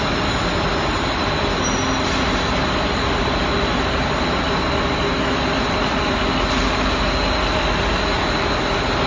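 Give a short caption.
PVC coil mat making machine running: a steady, even mechanical din from its motors and rollers, with faint steady tones held under it.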